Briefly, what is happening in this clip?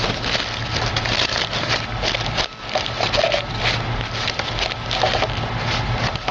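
A crinkly wrapper being crushed in a hand-worked Lego brick compactor.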